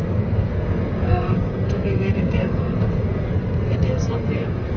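Car cabin noise at highway cruising speed, about 120 km/h: a steady low rumble of engine and tyres on the road.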